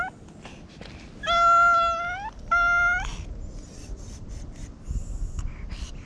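Domestic tabby-and-white cat meowing three times, the middle meow the longest, each bending up in pitch at the end. Then short, soft sniffs and snuffles as it noses a finger.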